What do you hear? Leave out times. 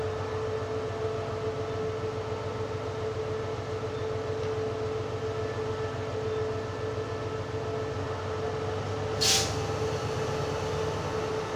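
SRT diesel-electric locomotive standing at the platform with its engine idling: a steady low hum and a steady whine.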